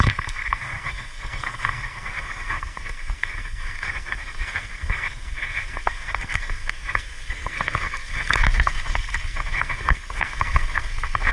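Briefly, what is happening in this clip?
Mountain bike ridden fast down a dirt forest trail: tyre noise over the ground with frequent sharp knocks and rattles from the bike over bumps.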